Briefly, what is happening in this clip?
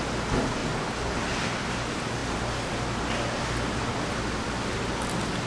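Steady rushing background noise with a few faint, short scrapes as a knife fillets a yellowtail on a plastic cutting board.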